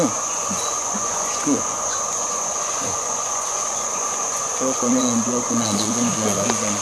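Forest insects buzzing steadily, in one high band and one lower band. From about four and a half seconds in, a low steady hum joins them for about three seconds.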